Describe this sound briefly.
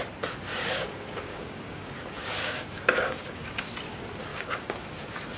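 A strip of printer paper being folded and creased by hand on a tabletop: scattered rustles, fingers scraping along the folds and light taps.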